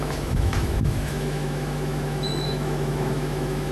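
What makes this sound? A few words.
air conditioner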